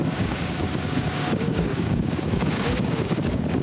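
Speedboat running fast across open water: a steady engine rumble under wind rushing and buffeting the microphone.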